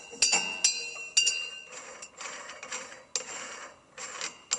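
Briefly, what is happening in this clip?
Brass bell of a Lunkenheimer steam whistle tapped by hand over and over at an irregular pace, the first taps ringing with clear bell-like tones, the later ones duller knocks.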